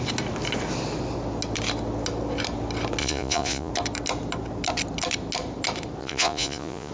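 Irregular light metallic clicks and taps as a long screwdriver pushes silicone-coated washers down the head studs of a cylinder head until they seat. A steady low hum runs underneath.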